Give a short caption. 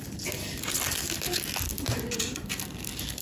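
Plastic cling wrap being cut with a knife and peeled off a foam meat tray, crinkling and tearing.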